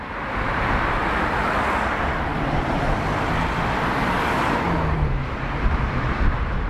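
Road traffic: cars driving past on a street, with tyre and engine noise fading in at the start and then holding steady.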